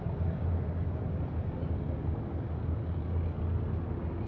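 Steady low engine drone, holding an even pitch throughout.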